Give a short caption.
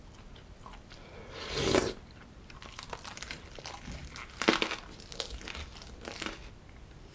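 Close-miked eating: bites and chewing.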